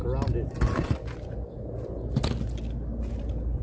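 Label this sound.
roofing debris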